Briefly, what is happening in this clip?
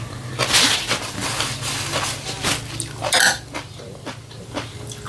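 Close-up mouth sounds of chewing a crunchy wrap of fresh leafy greens.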